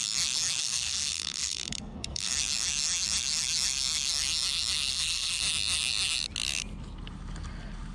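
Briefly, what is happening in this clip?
Fly reel's click-and-pawl ratchet buzzing rapidly as the spool turns while a hooked bluegill is reeled in. There are two long runs.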